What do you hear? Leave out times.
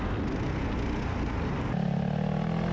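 Small single-cylinder go-kart engines running at high revs over rough dirt, the pitch rising and falling with the throttle. The sound changes abruptly several times.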